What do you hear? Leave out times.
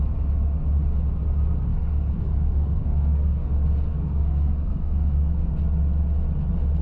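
Bus running on the road, a steady low engine and road rumble.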